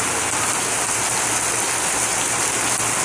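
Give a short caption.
Heavy rain falling steadily on pavement and roofs, an even hiss with a few sharper drop ticks.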